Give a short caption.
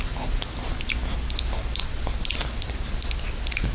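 Plush toys being handled right against the microphone: fabric rustling and rubbing.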